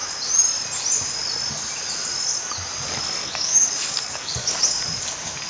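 Tropical forest ambience, full of short, high-pitched bird chirps and whistles that sweep in pitch and overlap one another, over a faint steady background hiss.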